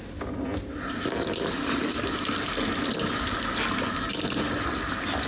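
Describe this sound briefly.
Soft squelches of rubber-gloved hands working a soapy sponge.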